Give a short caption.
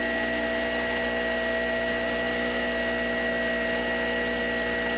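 Harbor Freight Storm Cat two-stroke portable generator running steadily at constant speed, a continuous engine drone with a high whine over it.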